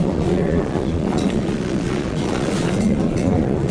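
Many people in a room talking among themselves at once: indistinct, overlapping chatter over a steady low hum.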